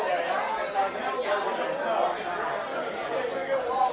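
Indistinct background chatter of many people talking at once.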